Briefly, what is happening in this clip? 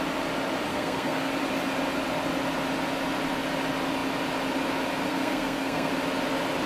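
Steady mechanical hum and whir of a Doosan DBC-130L-II CNC horizontal boring mill standing powered up.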